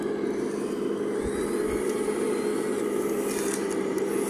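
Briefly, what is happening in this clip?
Radio-controlled hydraulic excavator running with a steady electric hum from its hydraulic pump as it swings and digs, with scattered light scrapes and clicks of gravel and stones.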